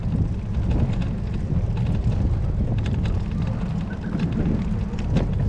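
Wind buffeting the microphone on a moving bicycle: a steady low rumble, with faint clicks and rattles over it.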